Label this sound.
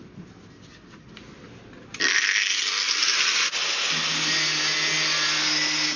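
angle grinder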